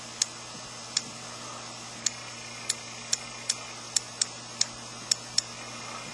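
About a dozen sharp, light clicks at an uneven typing pace as letters are tapped on an iPod touch's on-screen keyboard, over a faint steady hum.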